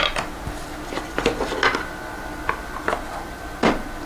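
Trading cards and a small cardboard pack box being handled: a scatter of light clicks and rustles, the sharpest a little before the end.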